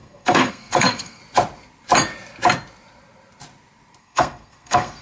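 Kitchen knife slicing a red pepper into strips on a chopping board, each cut ending in a sharp knock on the board: five cuts about every half second, a pause, then two more near the end.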